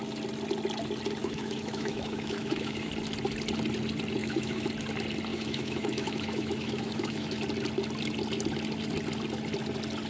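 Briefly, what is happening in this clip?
Water sloshing and trickling as a plastic gold pan is swirled and dipped in a tub of muddy water, washing material out over the riffles. A steady low hum runs underneath.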